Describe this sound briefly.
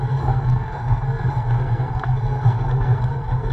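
Steady wind rush and tyre noise from a bicycle rolling along cracked asphalt, picked up by a GoPro on the bike, with a few knocks as the bike goes over bumps.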